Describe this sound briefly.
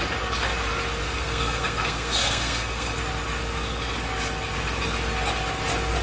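Komatsu WB93R backhoe loader's diesel engine running steadily as the backhoe arm swings and digs.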